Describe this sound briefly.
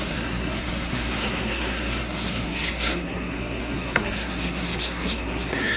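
Steel sword blade being stroked along a wet 1000-grit sharpening stone.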